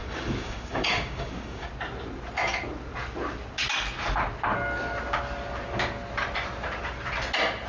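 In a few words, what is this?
wooden bed frame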